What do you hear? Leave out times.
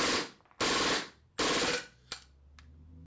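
KWA KZ.61 Skorpion gas blowback airsoft submachine gun firing on full auto, each rapid rattle of shots carrying the snap of the blowback bolt.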